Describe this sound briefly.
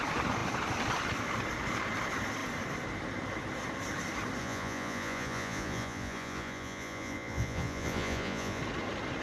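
Steady motorcycle riding noise.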